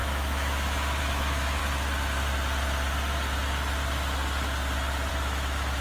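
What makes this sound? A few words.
tractor engine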